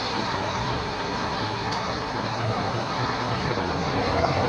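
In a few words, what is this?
traffic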